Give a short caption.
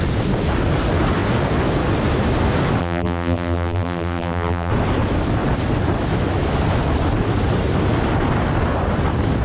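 Strong wind buffeting the camera's microphone during a fast downhill run over snow: a loud, steady rumble and hiss with a few faint knocks.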